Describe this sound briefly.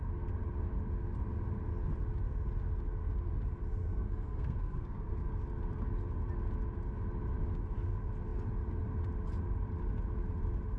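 Cabin sound of a Boeing 737 MAX 8 taxiing after landing: a steady low rumble with a constant engine hum from its CFM LEAP-1B engines.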